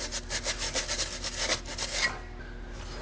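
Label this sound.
emery cloth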